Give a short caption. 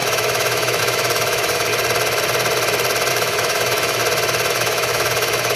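Film projector running steadily: an even, unbroken mechanical whir from the projector mechanism, with no other sound.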